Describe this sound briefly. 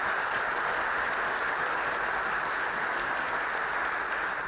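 Audience applauding.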